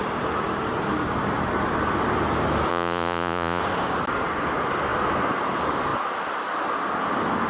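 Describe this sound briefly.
Steady motor vehicle engine noise with a continuous hiss over it and a low rumble that rises and falls.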